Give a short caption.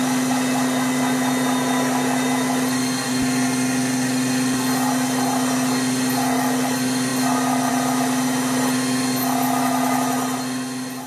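Bench grinder grinding the steel hatchet head in short bursts.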